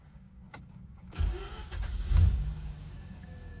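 Mazda RX-8 rotary engine warm-starting: a click, a short burst of starter cranking, then the engine catches with a brief rev flare and settles into a steady idle. It fires on the first turn of the key, which the owner puts down to compression that tested near perfect.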